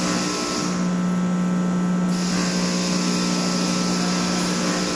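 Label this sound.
electric hum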